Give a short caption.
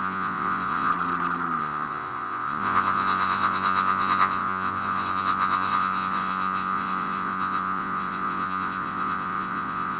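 Aprilia AF1's two-stroke engine running at steady cruising revs while riding.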